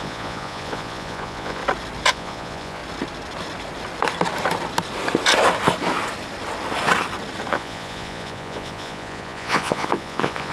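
Handling noise: scattered soft rustles and a few short, sharp clicks, the loudest click about nine and a half seconds in. The slicer's motor is not running.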